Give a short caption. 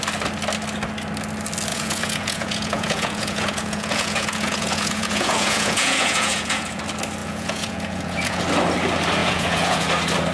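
Komatsu hydraulic excavator's diesel engine running steadily while its grapple claw crushes into a Volvo 240 sedan.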